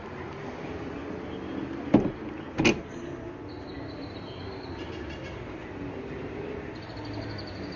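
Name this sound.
knocks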